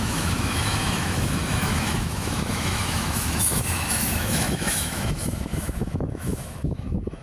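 Freight train's last double-stack container cars rolling past, wheels rumbling and clacking over the rails with some squealing. The noise fades and breaks into a few separate clacks near the end as the last car clears.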